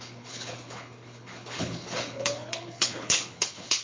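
Raw ground meat patted between the palms while a burger patty is shaped: four quick slaps, about three a second, near the end.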